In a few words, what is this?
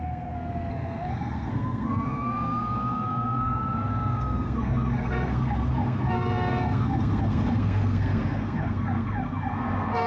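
siren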